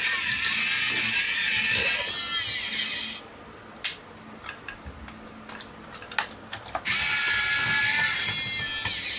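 Small electric gear motor in a scale-model Citroën DS 21's suspension running twice, a few seconds apart, each run a whirring with gear noise lasting about three seconds and shifting in pitch as it ends. A few sharp clicks fall between the runs.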